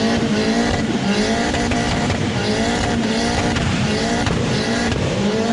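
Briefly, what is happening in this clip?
Mitsubishi Starion with a swapped Lancer Evolution turbo four doing a burnout: the engine is held steady at high revs while the rear tyres spin and squeal.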